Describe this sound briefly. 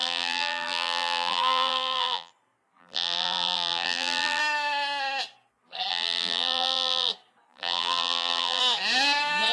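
Sheep bleating, a series of calls in pairs and groups.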